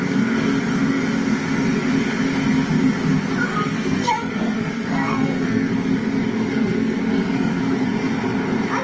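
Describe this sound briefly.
Diesel engines of a Regional Railways Class 158 multiple unit running with a steady drone.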